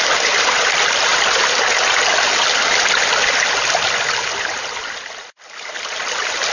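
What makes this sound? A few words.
stream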